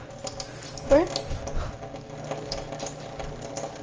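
Thin stream of water from a kitchen faucet falling into a stainless steel sink basin, with an irregular crackle of small splashes.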